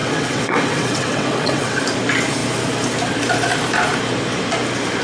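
A metal ladle clinking against a glass measuring cup of pickle brine: one sharp clink about half a second in, then a few lighter clicks and taps.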